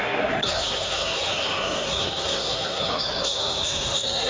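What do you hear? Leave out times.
Live game sound from a basketball game in a gym: a ball bouncing on the hardwood court under a steady wash of voices from the crowd and bench.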